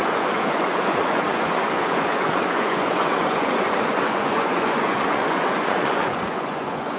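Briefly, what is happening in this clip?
River water rushing steadily past over rocks.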